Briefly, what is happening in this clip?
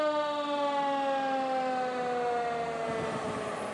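Fire engine siren wailing as the truck drives past, its tone sliding slowly down in pitch.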